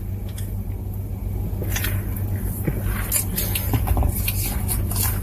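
Steady low hum inside a car, with faint sipping through a straw and chewing sounds and a few small clicks.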